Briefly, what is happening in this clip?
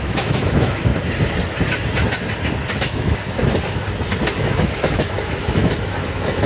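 Passenger train coach running along the track, heard from the open doorway: a steady rumble and clickety-clack of the wheels.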